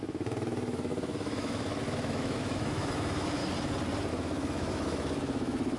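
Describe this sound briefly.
Motorcycle engine running at low revs while creeping through traffic, with a steady, even pulsing.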